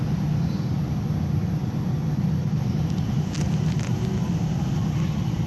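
Mitsubishi Crystal Mover airport people mover heard from inside the car while it runs along the guideway: a steady low rumble of its rubber tyres and drive. A few sharp clicks come about three and a half seconds in.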